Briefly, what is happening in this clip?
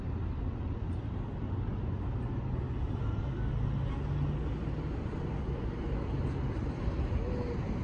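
Steady low rumble of outdoor city ambience, with faint distant voices now and then.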